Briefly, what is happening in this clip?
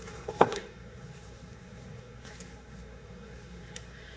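Flower pots being handled while a begonia is worked out of its plastic nursery pot.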